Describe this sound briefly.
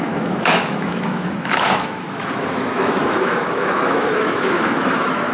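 Folding glass patio doors being unlatched and pushed open: a series of clicks and knocks over a steady rush of noise.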